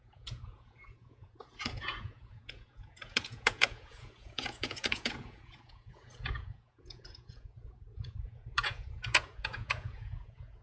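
Precision screwdriver and fingertips clicking and scraping against an iPhone 11's metal connector bracket and its tiny screws: scattered sharp ticks with a few brief scratchy rustles.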